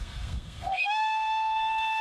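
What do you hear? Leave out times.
GWR Castle Class 4-6-0 No. 5029 Nunney Castle sounding its steam whistle for departure.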